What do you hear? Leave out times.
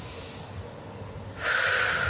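A woman breathing deeply through a stretch.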